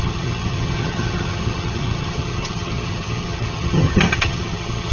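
Steady low hum of room background, with a sharp click at the start and a few faint clicks about four seconds in from small wire spade terminals being handled on the back of a motorcycle dash panel.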